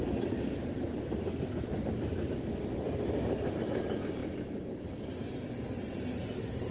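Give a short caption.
Freight cars of a Union Pacific manifest train rolling past close by: lumber flatcars, tank cars and covered hoppers, their steel wheels running on the rails in a loud, steady rumble.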